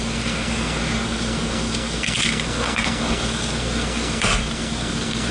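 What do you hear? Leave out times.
Eggshells being handled.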